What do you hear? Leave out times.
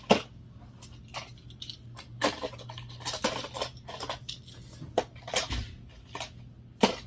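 Die-cast Hot Wheels toy cars clicking and clattering against each other and a plastic carrying case as a hand rummages through them. Irregular sharp clicks, with a few louder knocks.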